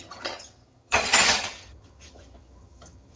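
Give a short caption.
Dishes, glasses and cutlery clinking and clattering in irregular bursts as they are handled at a kitchen sink.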